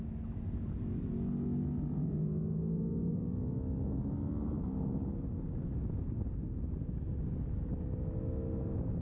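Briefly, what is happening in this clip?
Aprilia Tuono V4's V4 engine pulling hard under acceleration, its revs rising in long climbs and dropping sharply at a gear change.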